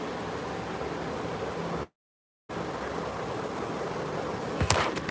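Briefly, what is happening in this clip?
Steady hiss-like background noise in a live broadcast's audio, heard through a laptop speaker.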